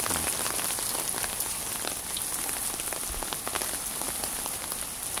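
Heavy rain falling steadily, with many individual drops striking hard close by.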